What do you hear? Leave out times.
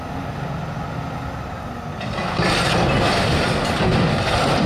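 Heil front-loader garbage truck's engine running with a full 8-yard dumpster raised overhead.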